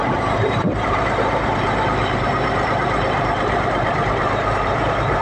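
Heavy diesel engine running steadily and loudly up close, with a thin whine that shows briefly at the start and again near the end.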